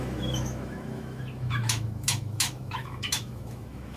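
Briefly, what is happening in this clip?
White-rumped shamas calling: runs of sharp clicking notes mixed with short chirps.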